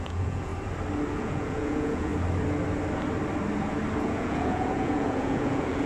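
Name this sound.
subway train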